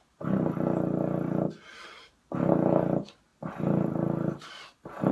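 Chinese-made BBb/FF contrabass trombone played with its stock mouthpiece: four very low sustained notes at the bottom of its range, with short breaths between them.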